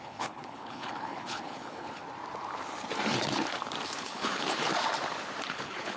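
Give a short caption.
Footsteps crunching on loose gravel, with the shaggy ghillie suit rustling through dry brush, as a person moves in a crouch and walks.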